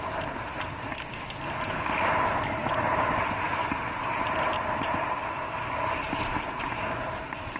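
Vehicle driving along a road, heard from inside: a steady hum of engine and road noise with two steady tones and scattered small clicks and rattles.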